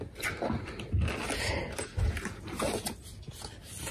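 Cardboard advent calendars and paper being handled and shifted about in a wooden drawer: scattered rustles and light clicks, with a few soft bumps.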